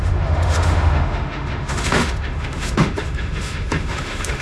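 Blade slitting the packing tape on a small cardboard box, a scratchy rasp, then the cardboard flaps being pulled open with a few sharp taps and knocks, the loudest about one and a half and two and a half seconds in.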